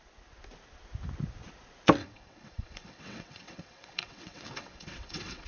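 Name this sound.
log sled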